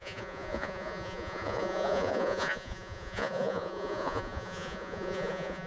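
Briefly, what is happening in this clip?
Skateboard wheels rolling over a concrete skatepark surface, with several sharp clacks of the board.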